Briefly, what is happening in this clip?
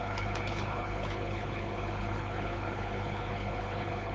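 Solder fume extractor fan running with a steady electrical hum.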